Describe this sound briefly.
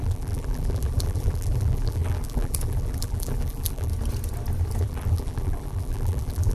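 Wood log fire burning: a steady low rumble of the flames, with irregular crackles and pops from the logs scattered throughout.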